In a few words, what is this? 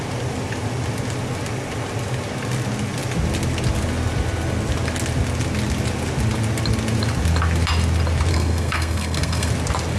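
frying pan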